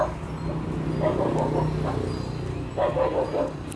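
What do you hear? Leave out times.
A dog whimpering and yipping.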